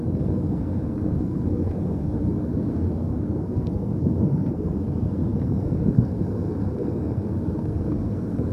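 Steady low rumbling background noise with no distinct events, only a few faint ticks.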